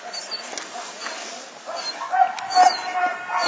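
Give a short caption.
Young German Shepherd gripping a bite pillow in protection training: scuffling and heavy breathing.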